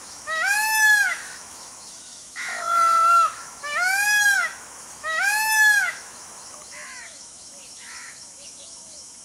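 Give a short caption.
Indian peafowl (peacock) calling loudly, a wailing call that rises and falls in pitch.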